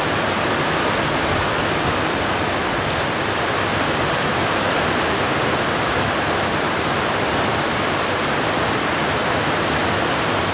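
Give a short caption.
Intense downpour in a thunderstorm: heavy rain falling in a steady, even hiss.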